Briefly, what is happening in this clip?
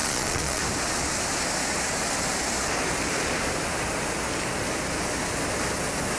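Heavy seas breaking over a bulk carrier's deck and rail, with white water rushing across the deck, heard as a steady roar of surf mixed with wind on the microphone.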